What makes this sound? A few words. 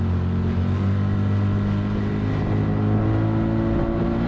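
outboard motor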